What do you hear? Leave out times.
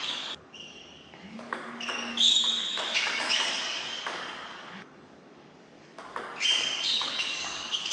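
Table tennis rallies: the ball clicking off paddles and bouncing on the table in quick succession, in about six bursts separated by short pauses between points.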